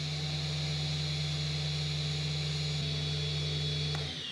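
SawStop 3HP PCS cabinet table saw starting up and running at full speed with a steady hum and high whine. About four seconds in it is switched off and coasts down, the whine falling steadily in pitch.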